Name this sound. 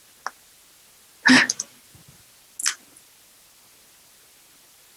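computer mouse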